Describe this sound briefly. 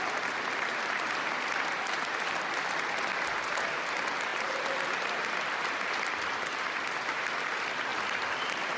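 Long, steady applause from a large audience clapping.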